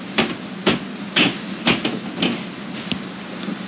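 Light taps on a tablet screen: five short clicks about half a second apart, the third loudest, then one faint tap a little later.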